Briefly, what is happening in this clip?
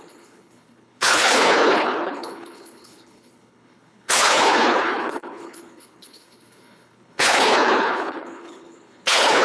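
Springfield XD 9mm pistol fired in slow, deliberate shots at an indoor range.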